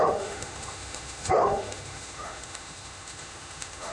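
A dog barking twice, two short loud barks about a second and a half apart.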